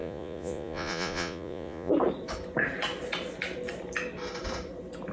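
Small clicks and taps from drinking out of an aluminium drink can and handling it, starting about a second in, with a couple of louder ones around two and three seconds in.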